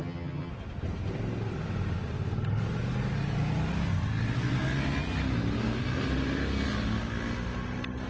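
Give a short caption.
Yellow diesel multiple unit passing close by, engine rumbling and wheels clattering.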